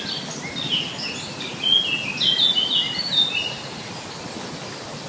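A songbird singing a rapid run of short, high notes, strongest in the middle and ending about three and a half seconds in. After that only a faint steady hiss remains.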